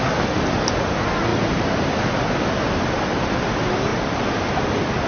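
Steady rush of ocean surf breaking on the beach.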